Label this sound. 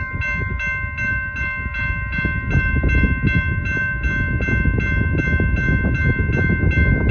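crossing bell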